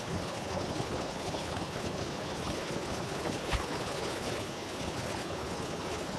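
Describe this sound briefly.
Steady rush of a fast-flowing mountain stream and its rapids.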